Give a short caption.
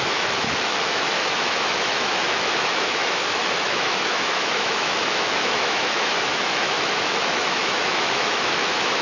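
Kaieteur Falls, a tall waterfall on the Potaro River, making a steady, unbroken rush of falling water.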